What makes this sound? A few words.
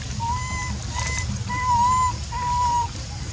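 animal call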